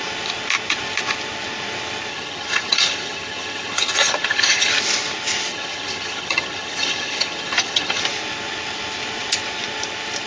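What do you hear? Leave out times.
Sharp plastic clicks and knocks from an RC car's plastic chassis and a screwdriver being handled.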